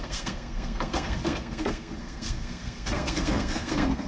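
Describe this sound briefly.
Handling noises: a large boxed figurine set with a plastic window is put down and items are shuffled in a box, with soft rustling and a few light knocks.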